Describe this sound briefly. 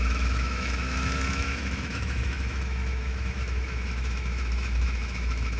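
Honda CR250 two-stroke motocross bike being ridden off-road.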